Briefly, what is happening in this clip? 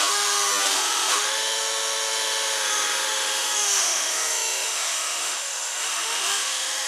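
Small DC motor from a solar butterfly garden ornament, run off a solar panel under a lamp, whining as it spins a homemade propeller in the air. Its pitch sags and recovers several times as its speed changes.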